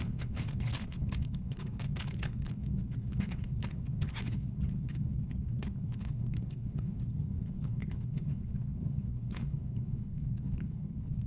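Tortilla chips crackling and ticking as warm queso is poured onto them from a jar: many small crisp clicks, dense for the first few seconds and then thinning out to occasional ticks, over a steady low hum.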